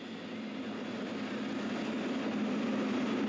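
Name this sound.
jet engine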